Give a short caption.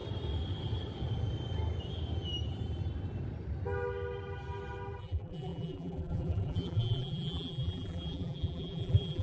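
Road traffic noise with a steady low rumble.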